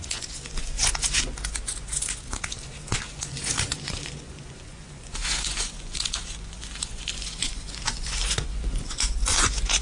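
A lint-free nail wipe rubbed and pinched over a fingernail: soft crinkling rustles broken by many sharp clicks of fingernails against the nail.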